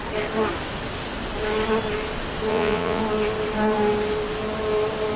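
A flying insect buzzing: a steady hum that starts about half a second in and swells and fades as it moves about.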